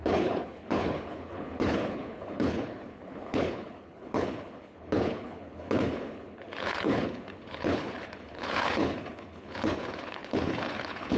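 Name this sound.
fireworks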